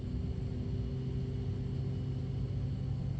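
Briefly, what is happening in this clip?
Inside an ADL Enviro200 MMC single-deck bus on the move: the engine and drivetrain run with a steady low rumble and road noise, and humming tones fade in and out several times.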